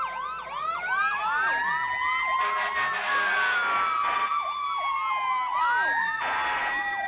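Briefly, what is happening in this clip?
Fire engine sirens sounding together.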